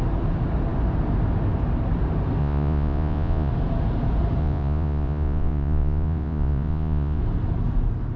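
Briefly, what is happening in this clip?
A 2024 Audi A3 Sportback with the 1.5 TFSI turbocharged four-cylinder petrol engine, driving on the road: a steady low rumble of engine, tyres and wind.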